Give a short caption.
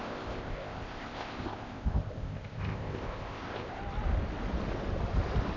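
Waves washing onto a sandy beach.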